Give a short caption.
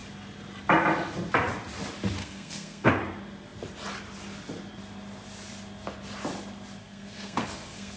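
Kitchen knife cutting through rolled sheets of noodle dough onto a plywood board, making about eight irregular wooden knocks. A steady low hum runs underneath.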